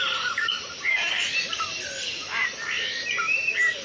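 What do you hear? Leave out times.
A dense forest chorus of many birds chirping and calling over one another.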